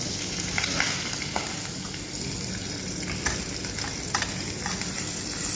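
Chicken pieces searing in hot oil in a stainless steel pan, being browned golden: a steady sizzle with several sharp pops of spattering fat.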